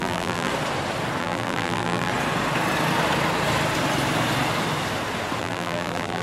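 City street ambience: a steady wash of traffic noise that swells slightly in the middle.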